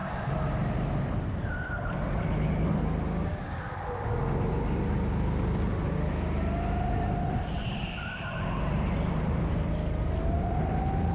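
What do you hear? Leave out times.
Rental go-kart lapping hard, heard from on board: a steady whine over a low rumble. The whine rises in pitch as the kart speeds up on the straights and drops as it slows for the corners.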